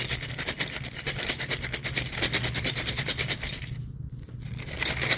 Sound effects > Objects / House appliances
Chess pieces rattling.